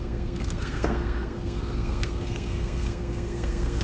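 Blue painter's tape being peeled off a painted window frame: faint crackling with a few small, sharp ticks over a steady low hum in the room.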